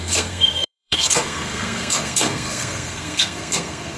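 Sharp metal clicks and taps, mostly in pairs, from steel parts being set and tapped onto a scooter's one-way clutch bearing on a workbench. The sound cuts out completely for a moment about half a second in.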